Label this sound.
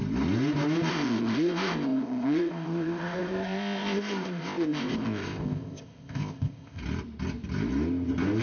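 car engine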